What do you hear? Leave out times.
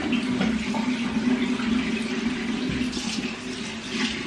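Bathroom sink tap running steadily while a small dog's paws are rinsed under it, the water splashing unevenly over a low steady hum.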